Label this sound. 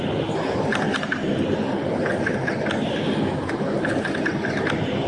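fishing reel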